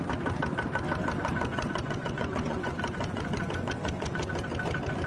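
Single-cylinder diesel engines of two-wheel walking tractors running under load as they haul trailers of rice sacks, with a rapid, even knocking beat.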